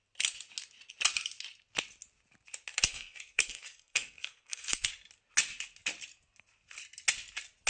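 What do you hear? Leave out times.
Plastic model aircraft cracking, snapping and crunching under the rope soles of wedge espadrille sandals as they step on and grind them, in irregular clusters of sharp cracks with brief pauses between.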